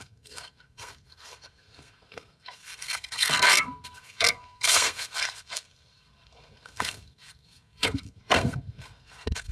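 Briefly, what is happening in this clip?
Rocks being reset by hand in a dry-stacked stone catch basin: a run of irregular sharp knocks and scrapes of stone on stone and on wet clay.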